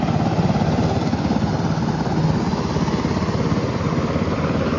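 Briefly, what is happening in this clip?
Black Hawk rescue helicopter running close by, its turbines and rotor making a loud, steady noise.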